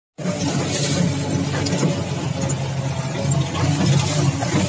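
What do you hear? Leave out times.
Off-road jeep engine running as the vehicle drives, heard from inside the cabin, with frequent light rattles and knocks.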